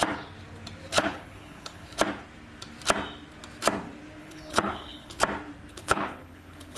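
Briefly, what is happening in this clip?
Large kitchen knife chopping celery on a thick wooden chopping block.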